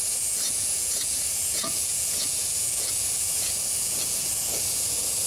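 A metal rod worked up and down in wet concrete around a steel fence post, giving scattered light taps and scrapes with one sharper knock about one and a half seconds in, over a steady hiss.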